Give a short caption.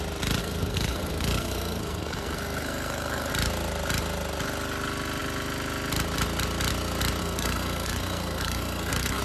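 Small single-cylinder air-cooled diesel engine running on a fuel that is mostly vegetable oil. Its speed rises and falls several times, over a steady drone broken by sharp knocks that come in uneven clusters.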